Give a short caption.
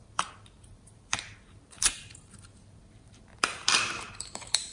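Purple plastic diamond-shaped slime container being handled and pulled open over a dish of slime, making a series of sharp plastic clicks and sticky slime squelches.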